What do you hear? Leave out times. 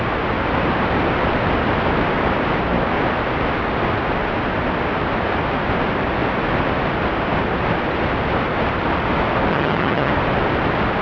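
Steady, even hiss of static with no motor tone in it, the noise of an analog 5.8 GHz FPV video receiver's recorded audio channel.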